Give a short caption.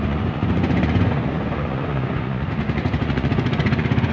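Street traffic in a busy town lane: cars, auto-rickshaws and motorcycles passing at low speed.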